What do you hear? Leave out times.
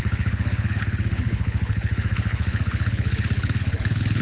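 Small motorcycle engine idling close by with a steady, rapid low pulse.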